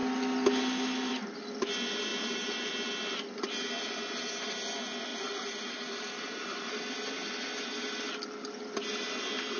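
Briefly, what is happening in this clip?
Portable electric pressure washer running, its motor pump humming steadily while a water jet hisses against the washing machine's plastic tub.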